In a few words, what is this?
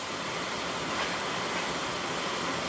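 steam locomotive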